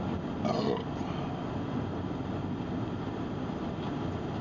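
Steady road and engine noise inside a car's cabin at highway speed.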